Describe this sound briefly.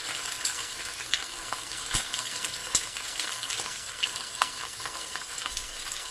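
Whole perch frying in hot oil in a stainless steel pan: a steady sizzle with scattered crackling pops.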